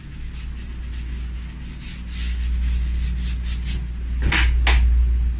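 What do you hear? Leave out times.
A drawing stick scratching and rubbing across a painting board in many short strokes, with a low rumble under the later strokes.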